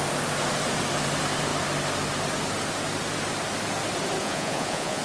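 Heavy rain pouring down, a steady even hiss with no let-up. In the first couple of seconds a pickup truck's engine hums low underneath as it drives through the floodwater, fading away.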